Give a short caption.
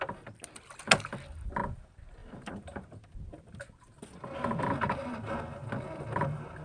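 Fishing longline being hauled in by hand over the side of a small wooden boat: the line dragging over the gunwale and water slapping the hull.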